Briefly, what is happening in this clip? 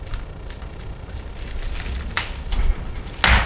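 Metal bike-rack bars and fittings knocking and clanking on a pickup tailgate as they are handled and unwrapped, about a dozen sharp knocks spread through, with rustling of the plastic packing wrap.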